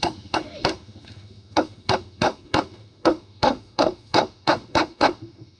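Hammer striking headless nails used as pegs into a wooden strip: a few taps, a short pause, then a run of about ten quick strikes at roughly three a second that stops shortly before the end.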